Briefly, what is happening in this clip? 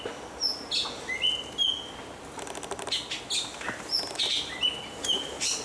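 Male orange-bellied leafbird singing: rapid, chattering runs of short, varied whistled notes, much of it mimicry of other birds' calls, broken by brief pauses while it feeds.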